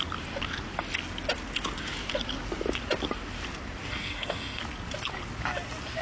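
Scattered irregular clicks and light rattles over a low steady rumble, from a bicycle being ridden along a paved path.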